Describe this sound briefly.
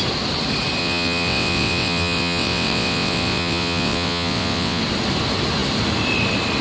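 Steady running noise of glass-processing machinery.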